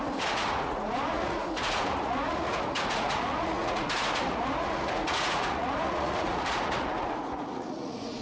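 Supercar engine revved hard over and over, about once a second, each rev climbing quickly and holding briefly, with loud exhaust backfire bangs between the revs. The revving dies away near the end.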